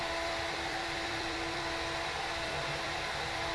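CNC router running a job: a steady whine from its spindle over a constant rushing noise.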